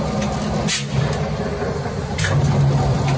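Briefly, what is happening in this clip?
90-ton V&O open-back inclinable mechanical punch press running.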